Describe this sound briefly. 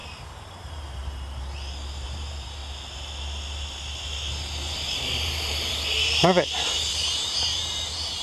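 Quadcopter drone flying overhead, its propellers a thin whine that wavers in pitch as it manoeuvres.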